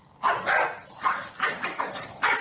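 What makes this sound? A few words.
dog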